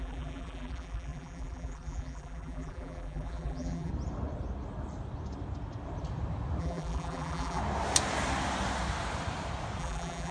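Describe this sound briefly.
Steady low rumble of a jet aircraft, an F-15 on its landing approach, heard far off.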